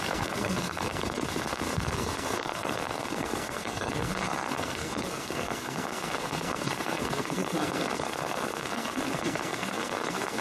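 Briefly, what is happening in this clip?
Steady rain, a dense patter of many small drop ticks over a continuous hiss.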